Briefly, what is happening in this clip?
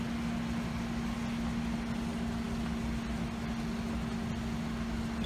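Interior sound of a Scania OmniCity bus under way: a steady engine and drivetrain hum over low road rumble, with scattered knocks and rattles from bumps in the road.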